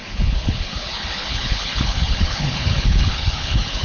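Wind buffeting the microphone in irregular gusts, over a steady hiss.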